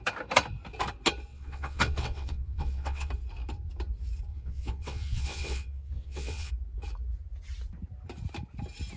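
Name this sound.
knocking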